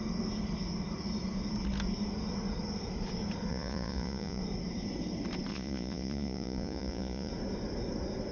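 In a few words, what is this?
crickets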